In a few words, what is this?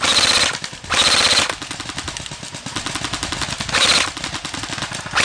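airsoft gun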